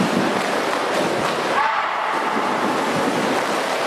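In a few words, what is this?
splashing water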